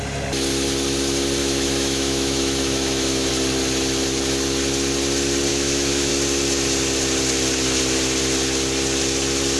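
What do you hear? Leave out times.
Tractor-driven wheat thresher running steadily, the tractor engine and spinning threshing drum making a constant hum.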